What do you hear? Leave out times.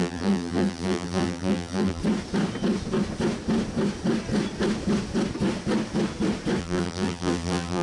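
BR Standard Class 4 2-6-4 tank engine 80002 hauling its train with a steady, rhythmic chuffing exhaust, together with the carriage wheels clattering over the rail joints.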